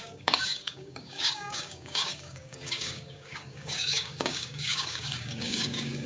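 Metal spoon scraping and clinking against a stainless steel wok as it stirs a thick spice paste, in repeated irregular scrapes and taps.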